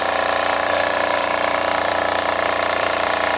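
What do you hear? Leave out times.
Wilesco toy steam engine's steam whistle blowing steadily over the hiss of escaping steam while the little engine runs.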